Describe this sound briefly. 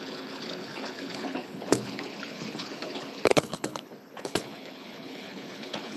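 Hail falling steadily: a dense, even patter of hailstones striking the ground and surfaces.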